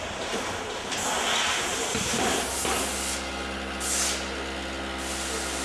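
Factory packing-line noise: several hissing bursts in the first three seconds, then a steady machine hum with one more short hiss about four seconds in.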